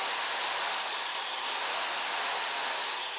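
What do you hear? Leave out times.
Electric ducted fan blowing through 3D-printed ducting and vectoring nozzles on a thrust-test stand, a loud rushing whine.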